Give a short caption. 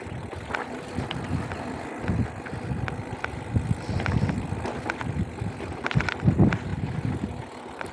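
Mountain bike riding over dirt singletrack: tyres crunching on loose dirt, with many sharp clicks and rattles from the bike over bumps.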